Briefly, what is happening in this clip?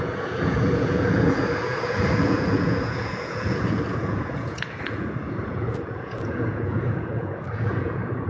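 Seoul Metro Line 7 subway train pulling out of the station and running off into the tunnel.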